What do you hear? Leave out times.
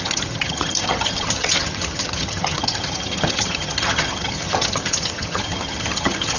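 Water drops and wet snow pattering onto garden leaves: an irregular scatter of sharp little ticks over a soft steady hiss.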